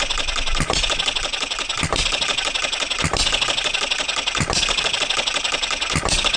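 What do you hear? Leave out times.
Philip Duclos Odds 'n Ends model hit-and-miss engine running on cast iron piston rings.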